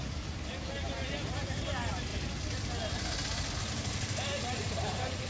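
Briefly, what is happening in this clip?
Busy street noise.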